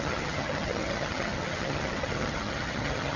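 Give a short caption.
Small rocky mountain stream running over boulders: a steady rush of water.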